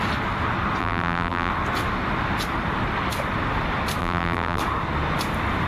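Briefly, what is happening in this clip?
Steady hum of distant road traffic.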